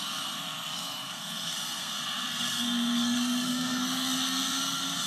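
Ambulance helicopter running on the ground before lift-off, its turbine engines and main rotor making a steady rushing whine. A low hum underneath grows louder for a couple of seconds midway.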